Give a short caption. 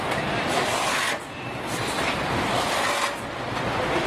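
Car assembly line floor noise: a steady din of machinery and moving conveyors, with scattered knocks and short clanks.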